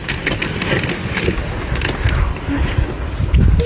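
Dog sled moving over packed snow: the runners hiss and crunch, with irregular sharp clicks and creaks from the sled, and a low rumble shortly before the end.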